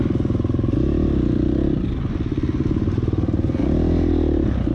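Dirt bike engine running under throttle, revs varying with a fast, uneven pulse, then settling into a steadier held drone about four seconds in.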